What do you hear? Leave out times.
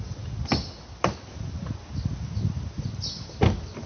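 Hyundai Sonata (LF) driver's door.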